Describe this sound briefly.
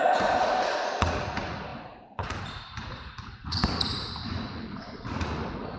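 Voices of several people talking and calling over one another, with occasional sharp thuds.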